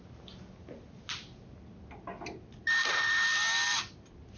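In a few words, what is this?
drill driver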